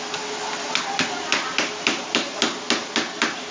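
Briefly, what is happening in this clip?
Heavy meat cleaver chopping through the hard shell of cooked coconut crab on a plastic cutting board.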